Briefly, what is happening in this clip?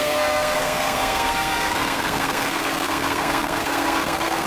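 Race car engine heard from inside the cockpit, pulling hard in one gear with its pitch climbing slowly, over steady wind and road noise.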